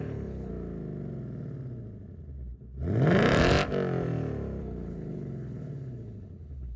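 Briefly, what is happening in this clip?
Ford Mustang Dark Horse's 5.0-liter Coyote V8 idling through its active-valve quad-tip exhaust.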